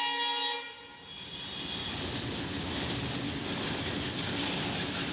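WDM-3A diesel locomotive's air horn sounding a chord and cutting off sharply about a second in. Then the loud rumble of its 16-cylinder ALCo 251 engine and the clatter of wheels on rails build up as the locomotive and coaches pass close by on the steel bridge.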